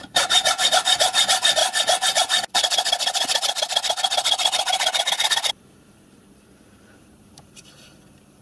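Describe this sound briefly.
Cast-iron brake blocks being machined in short edited clips.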